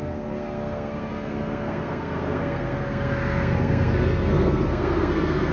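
Fedelcode Model 7 outdoor warning siren sounding its steady alert signal, a held tone that neither rises nor falls. A low rumble swells under it about halfway through.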